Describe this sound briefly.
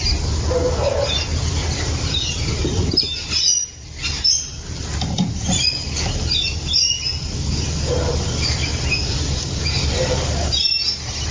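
Rainbow lorikeets and galahs calling in many short, high chirps and screeches, over a steady low rumble.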